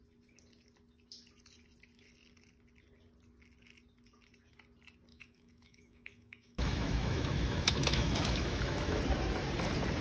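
A cat licks a liquid treat from a squeeze tube: faint soft wet ticks over a low steady hum. About six and a half seconds in, this gives way abruptly to the much louder, steady noise of a busy indoor shopping area, with a few sharp clicks.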